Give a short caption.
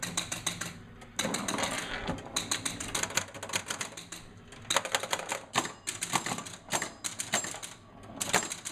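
Bally Zip-A-Doo electromechanical pinball machine running a game.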